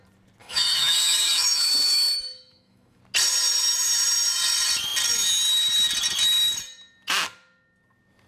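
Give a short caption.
Cordless drill driving a twist bit into stainless steel plate, the bit squealing high and harsh against the hard steel. A few short trigger bursts come first.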